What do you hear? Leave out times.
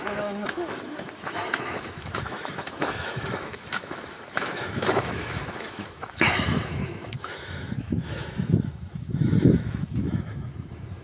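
Footsteps and trekking-pole tips tapping and clicking irregularly on a dirt mountain trail, with indistinct voices murmuring at times.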